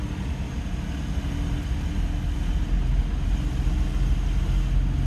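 Vehicle engine running as it drives along a street, heard from inside the cab: a steady low hum that grows a little louder about two seconds in.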